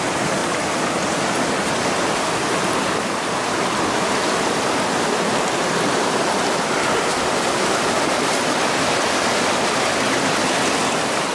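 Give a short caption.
Steady rush of a mountain stream running over rocks.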